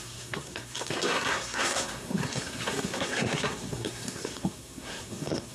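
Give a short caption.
Irregular crackling and rustling handling noise, louder in a few short bursts, over tape hiss and a faint low hum, from an old microphone recorded into an old tape deck with the input at maximum.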